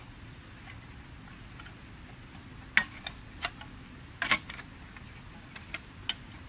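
A handful of sharp metal clicks and ticks as the sheet-metal panels of an Emberlit folding bush stove are handled and slotted together, starting about two and a half seconds in, the loudest near the middle and fainter ones towards the end, over an otherwise quiet background.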